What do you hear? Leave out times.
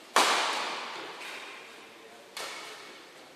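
Badminton rackets striking a shuttlecock in a rally.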